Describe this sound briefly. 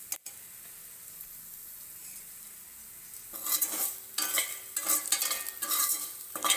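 Ivy gourd strips frying in oil in a steel pan, stirred with a spatula that scrapes and clatters against the pan.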